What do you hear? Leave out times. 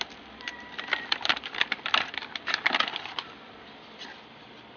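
Clear plastic packaging crinkling and crackling as hands unwrap a pair of table tennis paddles and balls.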